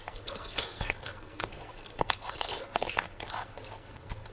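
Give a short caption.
Close-miked eating sounds: chewing and biting on spicy braised sheep's head meat, a steady irregular stream of wet smacks and clicks.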